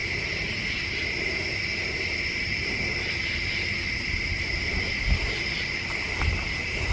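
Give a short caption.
Steady, unbroken high-pitched chorus of crickets chirping.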